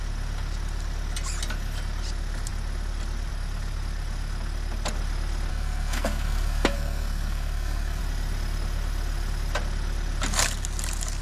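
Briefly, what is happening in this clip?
MTZ 552E tractor's diesel engine running steadily, driving a Posch HydroCombi 22 hydraulic log splitter.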